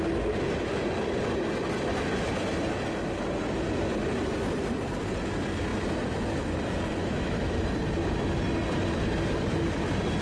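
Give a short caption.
Freight cars of a passing mixed freight train rolling steadily past a level crossing: the continuous running noise of steel wheels on the rails.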